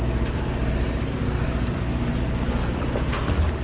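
A party boat's engine running steadily, a constant low rumble, with wind on the microphone. A brief low thump comes about three and a half seconds in.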